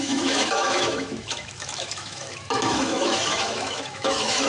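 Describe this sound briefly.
A metal ladle stirring and sloshing watery masala gravy in an aluminium pot, in repeated surges, with a few sharp knocks of the ladle against the pot.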